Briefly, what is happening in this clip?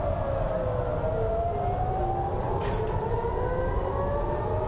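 Several air-raid sirens wailing at once, each rising and falling slowly and out of step with the others, over a steady low rumble. They are the warning of an incoming missile attack.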